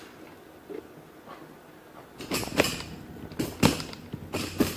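Light handling noises: a few sharp clicks and knocks, mostly in pairs in the second half, with soft rustling between them.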